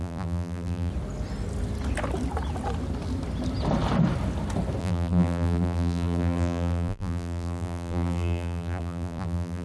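Canoe paddle strokes in calm river water, with small drips and splashes and two louder splashes near the middle.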